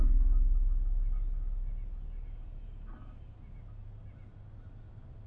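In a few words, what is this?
bird landing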